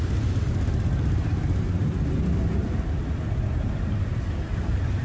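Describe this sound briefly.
Steady city street traffic.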